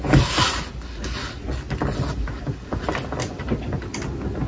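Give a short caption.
LEGO pieces being handled and fitted: irregular small plastic clicks and taps.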